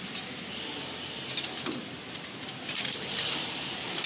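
Light clicks and rustling of plastic parts being handled: flat printhead ribbon cables and a plastic ink-damper assembly at a printer carriage. A few sharp clicks come about three seconds in and again near the end, over a steady background hiss.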